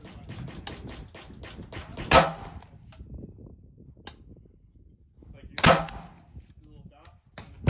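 An Anderson Manufacturing AM15 Utility Pro AR-15 rifle in 5.56 firing single, spaced shots: two sharp reports about three and a half seconds apart, and another right at the very end.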